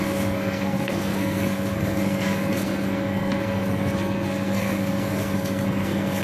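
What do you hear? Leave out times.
Steady mechanical hum from a kitchen appliance, such as a cooker fan, with a wooden spoon stirring food in a pot and knocking against it a few times.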